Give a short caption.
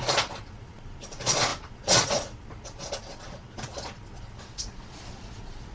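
Two ten-sided dice rolled for a percentile (d100) result.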